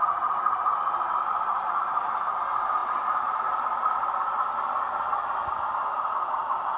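HO-scale model locomotive running along the track: a steady whir and rattle of the small motor and wheels on the rails.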